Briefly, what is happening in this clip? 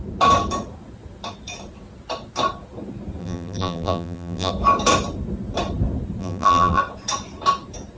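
Irregular light clicks and ticks, a few of them sharper, from hands working at the top of a tall cardboard shipping box, over a faint steady hum.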